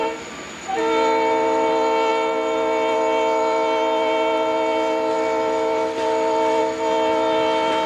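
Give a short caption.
Conrail diesel locomotives pass sounding a multi-chime horn in a long blast.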